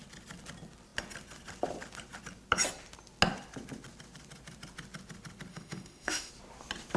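Chef's knife chopping soft chipotle peppers on a wooden end-grain butcher block: a run of light, quick knife taps on the wood, with a few sharper knocks.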